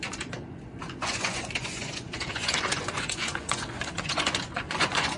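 Plastic dialysate solution bags crinkling and rustling as they are handled and set down on a cart shelf: a dense run of irregular crackles.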